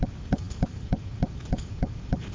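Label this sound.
clicking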